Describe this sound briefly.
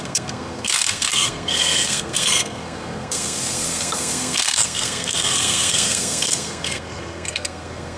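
Hand tools working on a truck engine while the spark plug wires and exhaust manifold are taken off: ratchet clicking and scattered metal clicks.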